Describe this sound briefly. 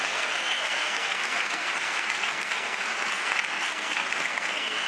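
Theatre audience applauding, with some cheering voices over it.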